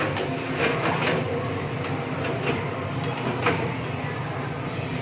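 Metal spatula scraping and clinking against a steel kadai as chicken is stirred while frying in spices, in irregular strokes over a steady hiss of the frying. A sharp clink sounds right at the start.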